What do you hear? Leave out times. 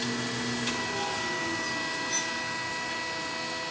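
Marvel 15A9 automatic horizontal band saw running in manual mode, a steady machine hum and whine.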